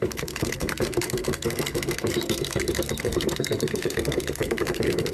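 Baseball stadium crowd cheering and clapping in a fast, dense clatter after a chant, cutting off abruptly near the end.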